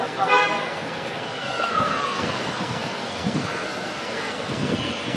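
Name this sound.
street ambience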